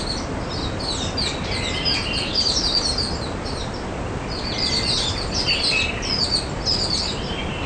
Chem. de la Roche Merveilleuse, Cilaos, Réunion - 20210909-1307-passages-d-oiseau-cul-blanc
La Réunion, France